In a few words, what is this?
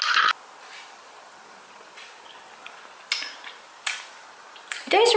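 spoon stirring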